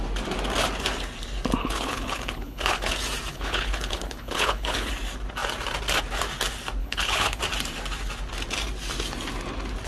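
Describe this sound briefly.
Scissors snipping through thin smooth kite paper, trimming the covering around a kite frame and leaving a hem to fold over, with the paper rustling and crinkling as it is handled. Quiet, irregular small cuts and rustles with no steady rhythm.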